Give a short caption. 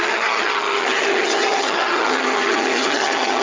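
Several super truck racing engines running hard on a short oval track.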